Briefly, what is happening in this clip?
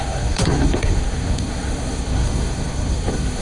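A man grunting and sighing now and then as he fights a catfish on rod and reel.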